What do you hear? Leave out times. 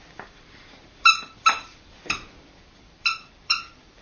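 Dog's squeaky toy squeaking.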